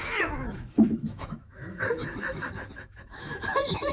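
A cat's yowl sliding down in pitch at the start, then a thump about a second in. After that a person laughs in quick, repeated snickers.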